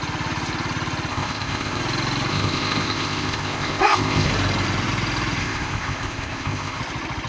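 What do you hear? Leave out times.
Motor vehicle engines running at low speed.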